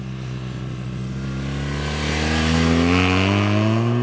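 BMW R 1200 RS boxer twin engine pulling hard as the motorcycle rides past, its pitch climbing steadily under acceleration from about one and a half seconds in, loudest a little past the middle.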